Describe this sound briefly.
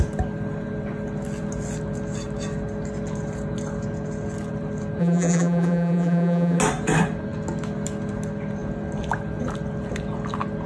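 Bitter melon slices blanching in a saucepan of boiling water with a mesh strainer basket, a quiet bubbling over a steady low hum.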